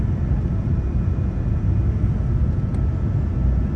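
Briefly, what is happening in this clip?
Steady cabin rumble inside a Boeing 787-10 descending to land: engine and airflow noise from its Rolls-Royce Trent 1000 engines. Faint high whining tones come and go over it.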